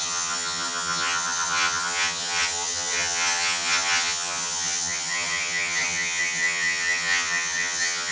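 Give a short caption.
Nature ambience: steady high-pitched insect chirring.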